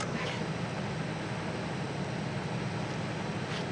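A vehicle engine idling with a steady low hum. There is a short noise at the start and another near the end as the cloth snake bag is handled.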